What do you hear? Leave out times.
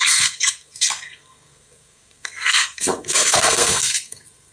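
Pages of a large hardcover photobook being handled and turned: soft paper rustles and crinkles.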